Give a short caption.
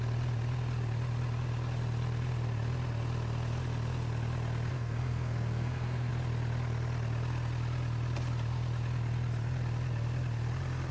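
A vehicle's engine running steadily at a low hum while it drives along a dirt forest track, its pitch shifting briefly a few times.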